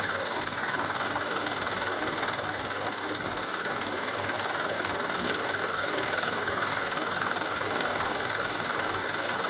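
Electric sewing machine running fast and steadily while doing free-motion embroidery, its needle rapidly stitching a dense satin-stitch line into cloth held in a hoop.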